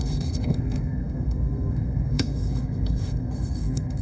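A trading card being slid into a rigid plastic top loader: faint plastic-on-card rubbing and small clicks, with one sharper click about two and a half seconds in, over a low steady room hum.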